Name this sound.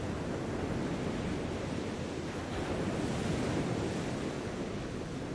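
waves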